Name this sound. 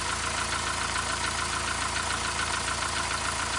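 car engine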